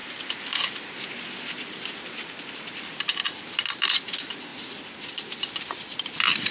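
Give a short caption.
Hand tools and bolts clinking and clicking on metal while the engine mounting is bolted back onto the cylinder head.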